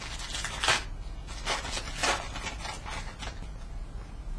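Foil trading-card pack wrapper being torn open and crinkled by hand, in several short crackling rustles, the loudest about a second in.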